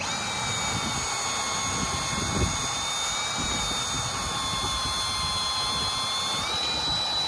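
Electric drill running steadily under load, boring a hole through a wooden fence post for a steel brace pin; its whine steps up slightly in pitch about seven seconds in.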